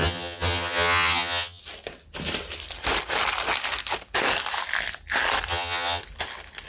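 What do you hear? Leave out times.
Small plastic zip-lock bags of beads crinkling as hands squeeze and open them, in bursts that go on almost without a break after a quiet start.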